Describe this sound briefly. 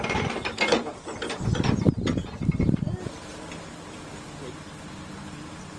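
Lock paddle gear being worked, its ratchet and pawl clicking.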